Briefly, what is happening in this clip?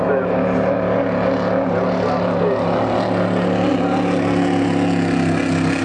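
BPM 8000 cc V8 engine of a Celli three-point racing hydroplane running hard at speed on the water.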